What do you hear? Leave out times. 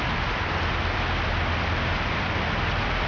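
Cessna 140A's engine running steadily in flight, with a newly fitted cylinder being broken in; a loud, unchanging rush of engine, propeller and wind noise with a low hum underneath.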